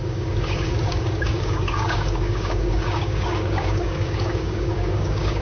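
Cloth bread wraps being hand-washed in a pot of foamy detergent water: a hand swishes and squeezes the cloth, giving irregular sloshes and small splashes. A steady low hum runs underneath.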